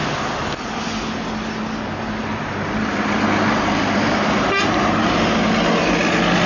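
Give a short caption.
Heavy diesel trucks driving past, their engines running and pulling with tyre noise on the road.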